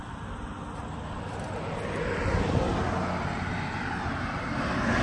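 A passing motor vehicle, its engine and tyre noise swelling steadily over a few seconds as it approaches and loudest near the end.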